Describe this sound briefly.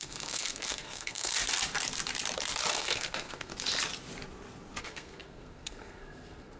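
Foil trading-card pack being torn open and crinkled in gloved hands.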